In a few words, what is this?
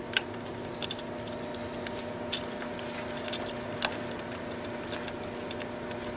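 handling clicks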